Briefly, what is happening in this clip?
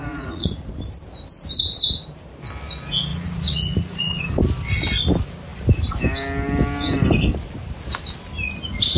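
Cattle grazing close by, tearing and chewing grass in quick crunching bites.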